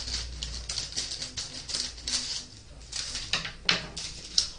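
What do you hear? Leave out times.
Scissors snipping through parchment paper while the sheets crinkle as they are handled: an uneven run of crisp snips and rustles.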